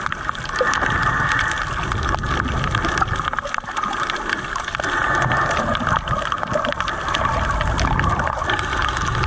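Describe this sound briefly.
Water gurgling and sloshing picked up underwater, muffled.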